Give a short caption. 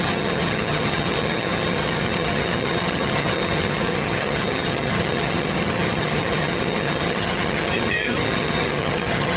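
GE CF6 turbofan engine being started on an Airbus A300-600, heard from the cockpit.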